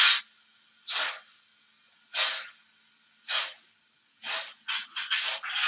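Steam-exhaust chuffs from the sound module of a Märklin HO BR 50 steam locomotive model: a longer hiss, then puffs about one a second that come quicker and closer together from about four and a half seconds in, over a faint steady hum.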